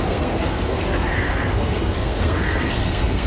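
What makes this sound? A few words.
whistling duck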